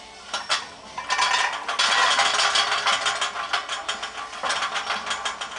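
Loaded barbell with steel plates rattling and clanking in the rack: a few separate clanks, then a dense run of fast metallic clicks from about two seconds in that thins out toward the end, as the 315 lb bar is unracked and settled.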